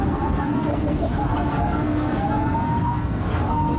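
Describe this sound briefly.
Fabbri Eclipse/Contact fairground ride in motion: a steady low rumble and hum from the ride, with riders' voices calling out over it.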